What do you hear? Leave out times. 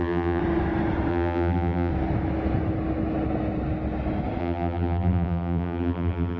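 Coach bus passing on an open road.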